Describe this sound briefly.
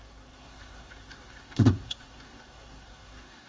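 Sunkko 737G battery spot welder firing three welds onto li-ion cell tabs: three sharp snaps.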